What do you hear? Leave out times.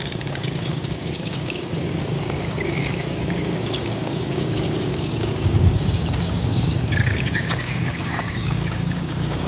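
Outdoor ambience with faint high-pitched chirping that comes and goes, over a steady low background hiss.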